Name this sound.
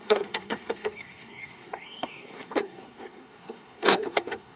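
wiper linkage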